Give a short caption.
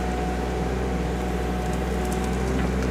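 Diesel engine of a KYMRON ZX22D mini excavator running steadily as the machine digs.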